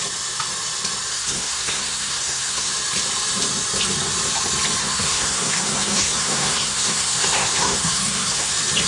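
Faucet water running into a utility sink and splashing in and over a metal spray-gun paint cup as it is rinsed clean of water-based primer, with a few light clicks from the cup being handled.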